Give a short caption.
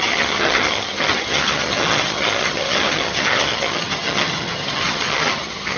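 Heavy hailstorm: hailstones and rain falling hard, a dense, steady clatter of stones hitting the concrete ground and nearby hard surfaces.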